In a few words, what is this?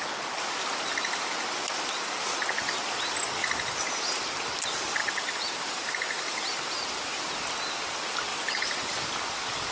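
frog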